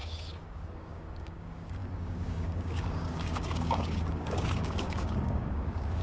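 Steady rush of a high, fast river with a heavy low rumble, growing louder about one and a half seconds in, with scattered faint clicks; a bird calls briefly once near the start.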